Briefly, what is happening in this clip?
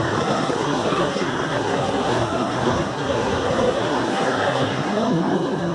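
City street traffic: engines of passing vehicles running over a steady wash of road noise.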